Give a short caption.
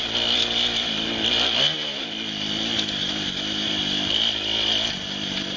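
Dirt bike engine running on the move, its pitch rising and falling as the throttle opens and closes.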